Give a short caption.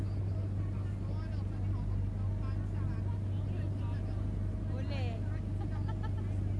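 A passenger ferry's engine droning steadily and loudly, a deep even hum that does not change, with passengers' voices talking faintly over it.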